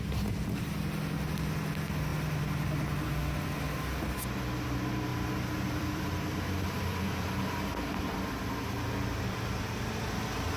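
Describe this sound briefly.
2012 Chrysler 200's 3.6-litre Pentastar V6 idling steadily, heard first from the driver's seat and later with the hood open. A few light clicks sound over it.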